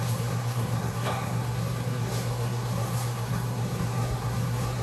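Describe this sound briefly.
Potatoes sizzling as they fry in a cast iron pan and are stirred with a spatula, with a few light clicks of the utensil against the pan, over a steady low hum.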